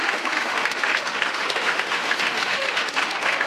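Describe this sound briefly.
Audience applauding, a dense steady clapping with voices among it.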